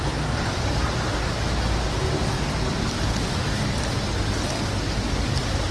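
Steady rushing of running water, an even hiss with no distinct events.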